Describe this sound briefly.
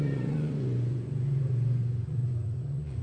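Low rumble of a running engine, its hum shifting lower and higher a few times.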